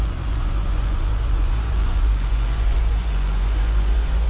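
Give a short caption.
A loud, steady low rumble with a hiss over it.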